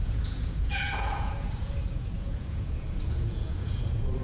inner yard window, Piazza Cornelia Romana, Trieste, Italy - phone call